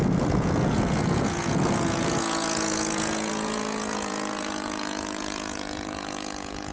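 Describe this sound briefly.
Propeller aircraft flying overhead, its engine drone sliding down in pitch as it passes.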